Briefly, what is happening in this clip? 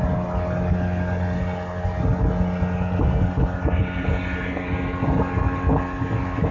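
Motorboat engine running steadily under way, with water rushing and splashing along the hull and irregular wind buffeting on the microphone.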